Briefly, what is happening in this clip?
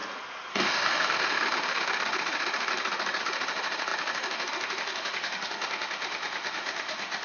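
A small desktop hot-air Stirling engine, heated by a tea-light candle, runs with a fast, clattering tick from its piston and flywheel linkage.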